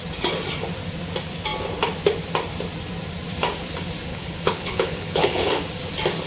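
Sliced onions sizzling as they fry in oil, stirred with a steel spoon that scrapes and clinks against the metal pot many times. The onions are being fried toward golden brown.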